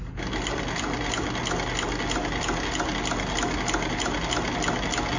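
Consew 227R-2 cylinder-bed walking-foot industrial sewing machine stitching through six layers of fabric. It starts about half a second in and runs with a steady, even rhythm of needle strokes.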